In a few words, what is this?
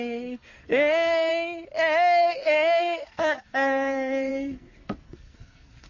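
singing voice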